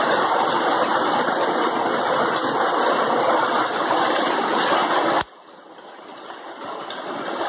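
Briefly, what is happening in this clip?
Small mountain waterfall and stream rushing over rocks: a loud, steady rush of water.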